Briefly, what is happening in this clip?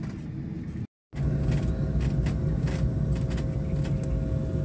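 Steady low rumble inside the cabin of an Embraer E195-E2 airliner on the ground.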